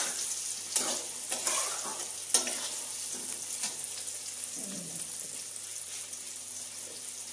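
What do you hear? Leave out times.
Amla (Indian gooseberries) frying in hot oil with freshly added spice powders, sizzling steadily while a metal spatula stirs and scrapes the pan. The scraping strokes come often for most of the time.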